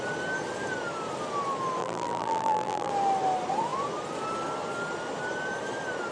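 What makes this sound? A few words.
police siren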